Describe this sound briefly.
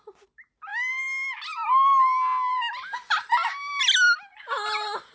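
A dog howling: a string of long, wavering howls whose pitch rises and falls.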